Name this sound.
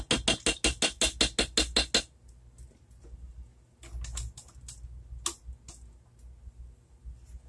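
ratchet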